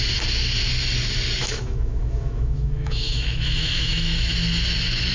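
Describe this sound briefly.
Sub-ohm vape being puffed: a Kanger Subtank with a 0.6 ohm coil at 35 watts.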